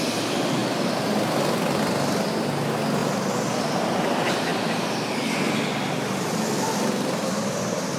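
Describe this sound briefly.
Go-karts running laps around an indoor track, a continuous motor din in the enclosed hall with individual karts rising and fading as they pass.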